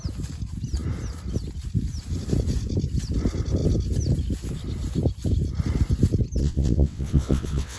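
Gloved hands digging and tearing at soil and grass roots, a continuous irregular scraping and crackling of earth and turf being pulled apart.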